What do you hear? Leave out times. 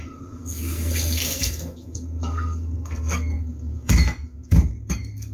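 Cleaver blade tapping, scraping and chopping on a thick wooden chopping block as ginger and garlic are cut.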